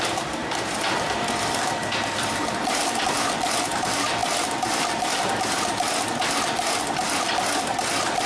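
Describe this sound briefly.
Automatic glove knitting machine running, its knitting carriage traversing the needle bed with a rapid, even mechanical clatter.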